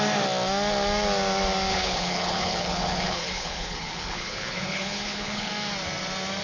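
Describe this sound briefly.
Chainsaws running as they carve wood, their engine pitch wavering up and down with the throttle.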